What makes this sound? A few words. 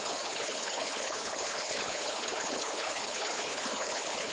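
stream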